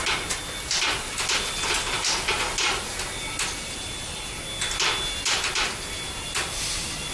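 Stacked wooden tables creaking under a person standing on them: about a dozen sharp, irregularly spaced clicks and creaks, the loudest a little after half a second in and near five and a half seconds in.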